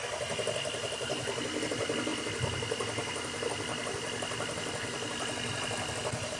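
Electric hand mixer running steadily, its beaters whisking egg yolks with sugar in a bowl: an even motor whine.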